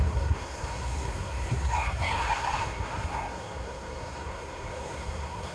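A rooster crowing once, about two seconds in, a pitched call lasting about a second and a half. A short low rumble sits under the start.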